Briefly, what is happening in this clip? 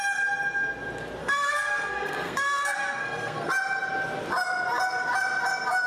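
Mouth-blown goose call played by a skilled caller imitating geese: separate loud honks, each breaking from a high note to a lower one.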